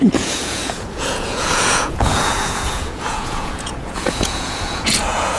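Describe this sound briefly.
A rock climber's hard breathing and a few short, sharp exhales as he pulls through a move, with a few small knocks and clicks.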